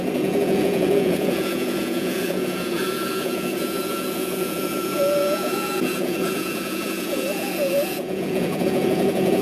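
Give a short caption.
Bandsaw running steadily as its blade cuts through a G10 handle-scale sheet.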